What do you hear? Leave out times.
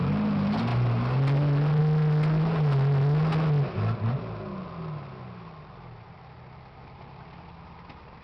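Nissan Patrol Y60's 4.2-litre diesel engine running low and steady.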